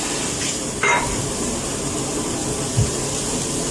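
Köfte sizzling in a frying pan, a steady frying hiss. A dish clinks once about a second in and something knocks softly near three seconds.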